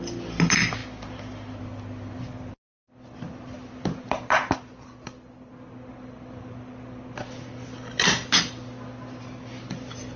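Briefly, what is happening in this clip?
Bosch cordless drill drilling through thin aluminium sheet.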